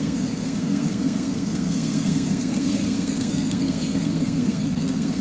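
Steady stovetop noise as chicken pieces fry in a pan over a lit gas burner: a low, even rush with a light sizzling hiss above it.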